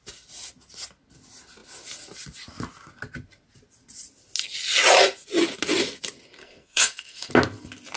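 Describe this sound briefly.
Brown tape being pulled from a roll, torn off and pressed and rubbed down onto board by hand: intermittent rips and crinkles.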